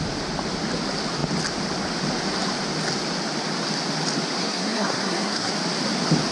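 River water rushing over a riffle, a steady rush with a few faint ticks scattered through it.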